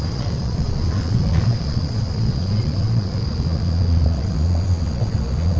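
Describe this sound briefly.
A steady high-pitched insect drone over a low steady hum.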